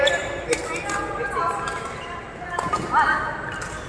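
Badminton rally: rackets strike the shuttlecock with sharp pops in the first second, and court shoes squeak on the court mat about three seconds in.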